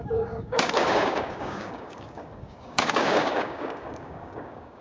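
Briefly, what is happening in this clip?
Hounds baying.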